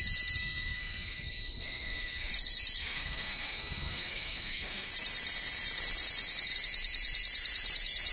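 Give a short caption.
Steady high-pitched electrical whine and buzz from the running high-voltage coil setup and its power inverter, several fixed tones sounding at once.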